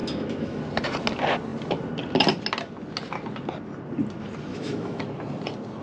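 Irregular metallic clinks and knocks of tools and car parts being handled during engine work, the loudest cluster about two and a half seconds in.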